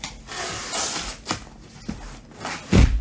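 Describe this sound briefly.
Cardboard handling: a taped cardboard shipping case is opened and sealed card boxes are slid out of it and set down.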